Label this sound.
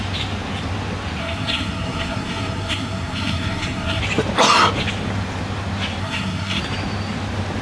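heron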